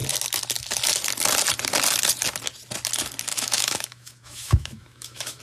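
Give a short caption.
Plastic shrink wrap crinkling and tearing as it is pulled off a trading-card hanger box.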